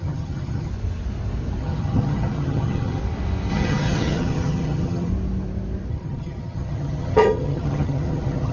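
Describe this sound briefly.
Low engine and road rumble inside a moving intercity bus on a wet road.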